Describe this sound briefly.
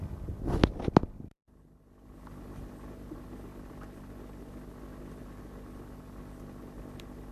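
Steady low electric hum of an aquarium pump.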